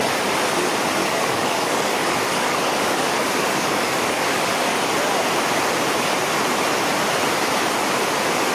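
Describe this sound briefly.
River whitewater rapids rushing over rocks.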